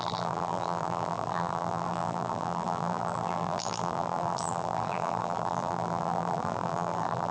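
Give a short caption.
Birds chirping and calling in short scattered notes and quick runs of high calls, over a steady rushing background noise.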